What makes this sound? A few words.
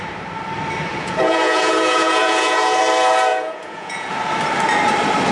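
freight train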